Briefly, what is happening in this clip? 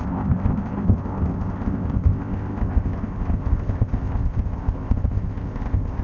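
Wind buffeting a bicycle-mounted action camera's microphone over road rumble, with traffic on a city road.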